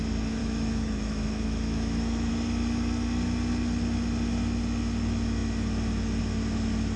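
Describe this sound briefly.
Snowmobile engine running at a steady cruising pitch while the machine is ridden, heard from the rider's seat.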